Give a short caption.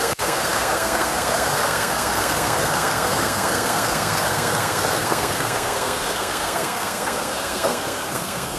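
Mountain river running steadily, a continuous even rush of water.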